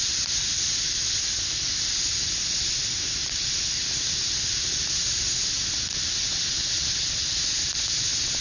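Campfire burning with a steady hiss and sharp crackling pops every second or two.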